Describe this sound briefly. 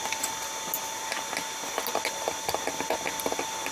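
Irregular small clicks, taps and clatters of plastic and metal laptop parts and hand tools being handled while the laptop is taken apart.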